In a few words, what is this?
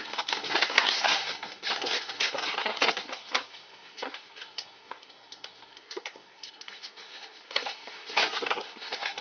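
paper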